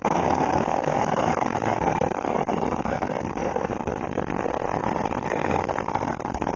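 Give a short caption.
Steady engine and road noise of vehicles travelling at highway speed, with motorcycles riding alongside.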